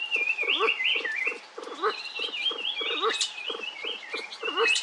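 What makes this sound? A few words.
pheasant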